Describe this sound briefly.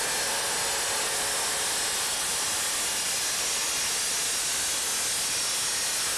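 Milwaukee abrasive chop saw cutting through 2-inch square steel tubing.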